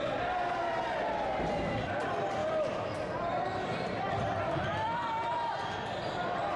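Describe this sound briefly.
Basketball game sound in a gym: the ball bouncing on the court among indistinct shouting voices of players and spectators, echoing in the hall. The level jumps abruptly where game clips are cut together.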